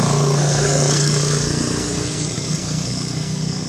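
Motor vehicle engine running with a steady low hum, easing off a little after about two seconds.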